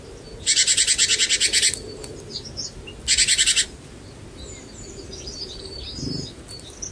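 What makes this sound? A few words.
birds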